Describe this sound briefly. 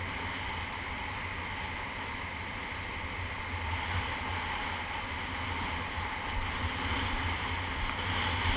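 Wind rumbling on the camera's microphone over the steady hiss of shallow surf washing up the beach.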